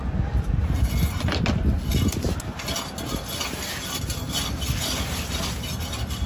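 Knife scraping and slicing through swordfish skin, and the heavy fish rubbing and sliding on a wooden cutting board as it is turned, with a few knocks early on, all over a steady low rumble.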